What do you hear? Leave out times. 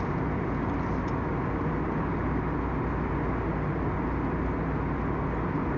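Steady cabin noise inside an Airbus A321neo in flight: a constant deep roar of engines and airflow with a faint, even hum, unchanging throughout.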